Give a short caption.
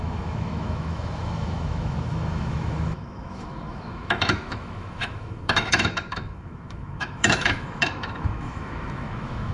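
Metal hose-end fittings and a rubber oil hose clicking, knocking and rubbing as they are handled and fitted in an engine bay, with a burst of clatter late on. A steady low hum runs underneath.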